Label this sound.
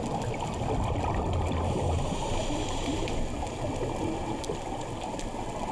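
scuba bubbles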